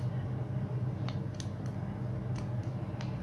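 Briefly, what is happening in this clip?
Screwdriver working small screws into the mounting plate of a 2.5 cc model nitro engine.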